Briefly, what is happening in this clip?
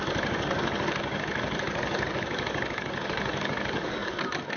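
Engine on a test stand, driving a B-25 aircraft generator and running steadily.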